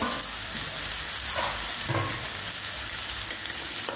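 Shredded boiled chicken frying in onion-tomato masala in a metal kadai, sizzling steadily as a metal spoon stirs it in, with a thump about two seconds in.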